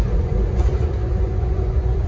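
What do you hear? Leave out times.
Diesel engine of a Scania OmniCity double-decker bus idling with a steady low rumble while the bus stands at the stop.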